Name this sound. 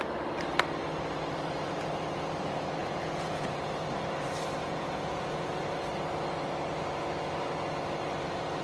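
machinery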